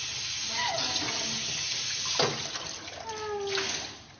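Kitchen tap running steadily into a sink, shut off about four seconds in.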